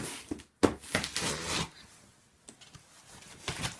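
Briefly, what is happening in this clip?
Knife slicing through the packing tape on a large cardboard box in several short strokes.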